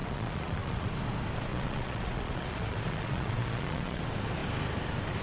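Busy city road traffic: a steady engine rumble from cars and trucks passing close by.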